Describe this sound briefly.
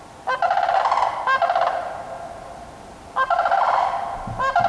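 Large birds calling.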